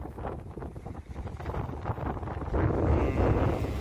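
Wind buffeting the microphone over shallow sea water washing at the shoreline, with a rough, gusty rumble that grows louder in the second half.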